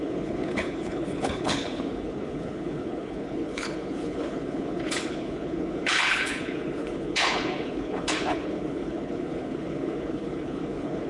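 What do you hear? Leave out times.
Metal tools and parts knocking, clinking and scraping on a steel welding table as a wrench, a bent-rod torch holder and a TIG torch are handled.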